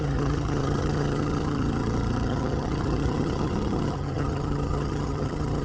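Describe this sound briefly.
Yezdi Scrambler's single-cylinder engine running under way on the open road.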